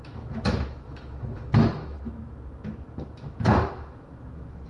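A glass-panelled bathroom storage cabinet door being swung open and shut by hand. It knocks three times against its frame, the last two loudest, with lighter clicks between.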